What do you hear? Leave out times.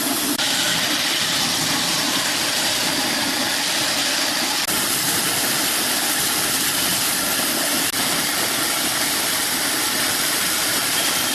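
Woodworking power tools running with a steady hissing machine noise. The texture changes abruptly several times, as one tool's sound cuts to another.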